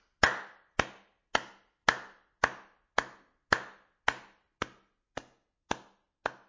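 A steady run of sharp single knocks or claps, just under two a second, each with a short ringing tail, slowly getting quieter.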